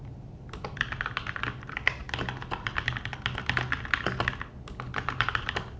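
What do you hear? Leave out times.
Typing on a computer keyboard: runs of rapid keystrokes broken by short pauses, as code is written.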